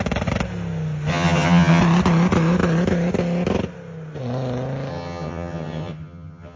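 Td5 five-cylinder turbo diesel in a Land Rover Series 1, revving hard with a crackling, popping exhaust. It then pulls away, its pitch rising twice with a drop between, as in a gear change, and gets quieter as it drives off.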